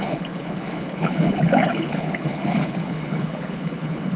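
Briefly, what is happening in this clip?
Muffled underwater sound of moving water picked up by a submerged camera.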